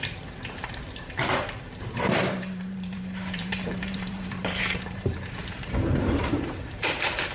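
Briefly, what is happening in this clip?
Kitchen handling sounds: scattered clicks, knocks and the clatter of dishes and a cupboard.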